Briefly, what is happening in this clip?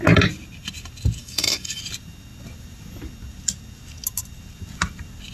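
Small metal pliers clicking and scraping against a tiny metal plate inside an iPad mini as it is worked loose.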